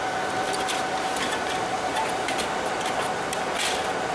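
Scattered small clicks and scrapes of plastic and metal as the Dell PowerEdge 2800's riser card, with its black plastic shroud, is worked loose and lifted out of the chassis, over a steady background hum.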